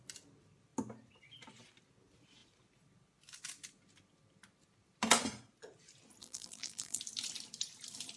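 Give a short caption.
A few sharp knocks at a kitchen sink.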